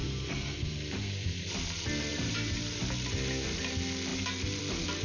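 Oxtail pieces browning in hot oil in a pot, sizzling steadily, with occasional knocks as they are stirred; the sizzle grows louder a little under two seconds in.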